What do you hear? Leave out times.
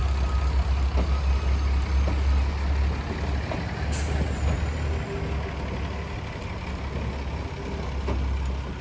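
Heritage first-generation diesel multiple unit running as it moves past.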